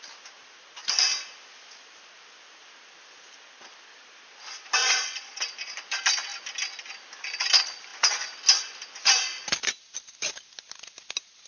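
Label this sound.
tent poles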